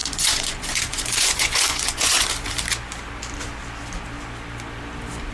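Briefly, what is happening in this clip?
Foil wrapper of a 2022 Panini Legacy Football card pack crinkling and tearing as it is ripped open by hand.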